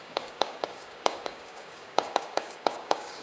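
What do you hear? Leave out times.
Chalk writing on a chalkboard.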